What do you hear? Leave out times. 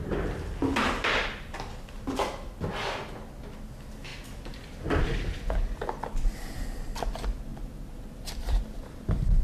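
Hands handling and opening sealed cardboard trading-card boxes on a tabletop: scattered scrapes, taps and rustles of cardboard and wrapping.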